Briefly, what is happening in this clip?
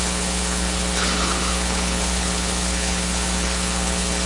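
Steady electrical mains hum, a low drone with evenly spaced overtones, holding at one level throughout.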